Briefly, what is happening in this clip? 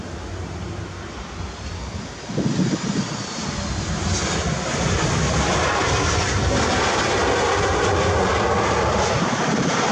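Boeing 737-8 MAX jet engines during landing and rollout.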